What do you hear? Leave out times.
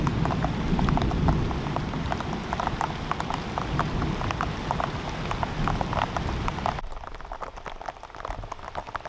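Steady patter of rain falling on a pond's surface and the surrounding leaves, a dense crackle of drops, with low sloshing swells as someone wades through the muddy water.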